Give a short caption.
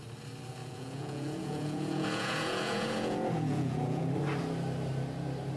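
A motor engine running.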